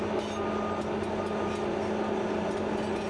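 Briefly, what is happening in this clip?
Liebherr 944 C hydraulic crawler excavator's diesel engine running steadily under working load, a constant hum, with a few sharp knocks of masonry and rubble as the bucket breaks into the building.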